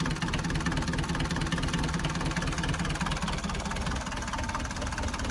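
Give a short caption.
Perkins 4.108 four-cylinder diesel engine idling steadily, a cold engine just after a flame-heater glow plug start.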